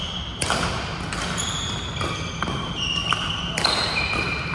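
Badminton play in a large sports hall: sharp racket hits on shuttlecocks and shoes squeaking on the court floor, one every half second or so, with the hall's echo over a steady low hum.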